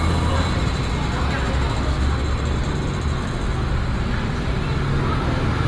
in the market, motorcycle, Vendors, Construction sound
Tuku Township, Yunlin County, Taiwan